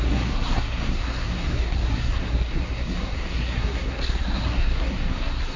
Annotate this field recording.
Inside the train, Ordinary EMU, Sony PCM D50 + Soundman OKM II